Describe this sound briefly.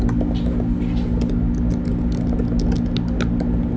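Computer keyboard typing: irregular runs of key clicks, over a steady low hum.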